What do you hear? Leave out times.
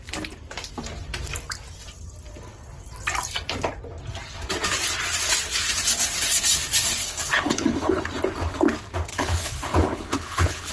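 Household cleaning with water: water running and splashing while a surface is scrubbed and rubbed, with many small clicks and scrapes.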